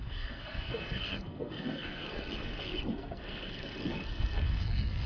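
Spinning reel being cranked in spurts, its gears giving a thin whir that stops and starts, while a hooked fish is reeled in. Wind rumbles on the microphone underneath.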